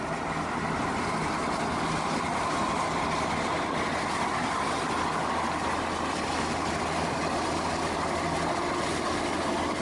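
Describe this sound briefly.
Highway driving noise heard from inside a moving car alongside a semi truck: a steady rush of tyres and wind with a low, even engine drone.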